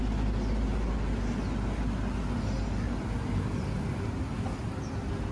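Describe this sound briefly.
Steady low rumble of road traffic, slowly getting quieter, with a few faint ticks.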